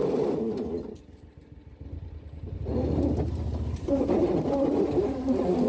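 A vehicle engine running as it is ridden. It eases off for about two seconds, starting about half a second in, then picks back up.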